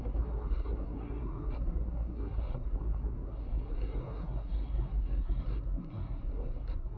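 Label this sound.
car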